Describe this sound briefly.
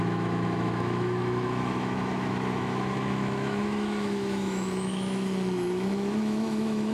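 Dodge Ram pickup's Cummins inline-six turbodiesel under full load pulling a sled.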